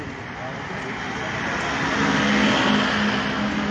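A motor vehicle passing on the road: its noise swells to a peak about two and a half seconds in, then eases, with a low steady hum from about halfway.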